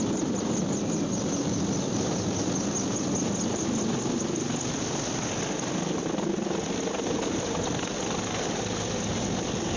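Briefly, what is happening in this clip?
A Mi-8/Mi-17-type military helicopter flying low nearby: loud, steady rotor noise with a high turbine whine.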